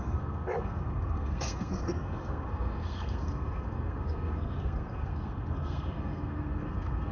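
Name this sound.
dog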